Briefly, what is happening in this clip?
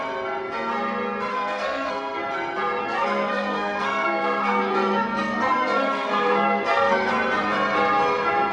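Change ringing on the church bells of St John the Baptist, Grainger Street.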